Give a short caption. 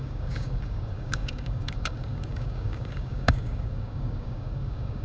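Steady low rumble of road vehicles.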